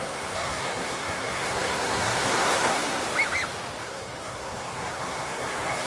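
Sea surf washing onto a sandy beach, a steady rush that swells around two and a half seconds in and again near the end.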